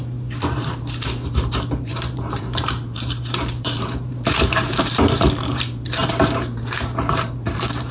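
Paper cupcake liners rustling and crinkling as they are pressed into a metal muffin tin, with light irregular taps and clicks, busiest about halfway through. A faint steady low hum runs underneath.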